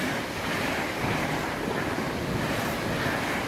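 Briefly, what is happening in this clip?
Electric train running past on the rails: a continuous rumble and clatter of wheels on track.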